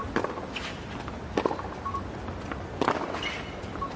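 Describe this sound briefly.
Tennis rally on a hard court.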